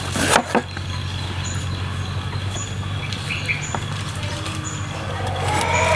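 Cleaver chopping through bell peppers onto a wooden cutting board: two sharp knocks about half a second in and another near the end, with softer cutting sounds between.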